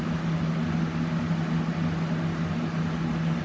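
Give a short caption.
A steady low electrical or mechanical hum, like a fan or appliance running.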